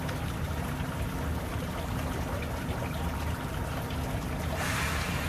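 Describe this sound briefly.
Semi truck's diesel engine idling with a steady low rumble.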